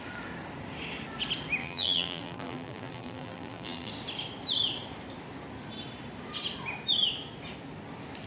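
A bird calling: short, high, falling chirps come in little phrases about every two and a half seconds, over a steady low background hiss.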